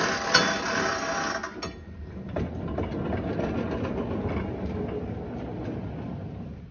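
Wood-Mizer LT15 portable bandsaw mill running: engine and band blade at full speed with a high whine, which drops away about one and a half seconds in, leaving a quieter steady mechanical rattle. A few sharp clicks come near the end.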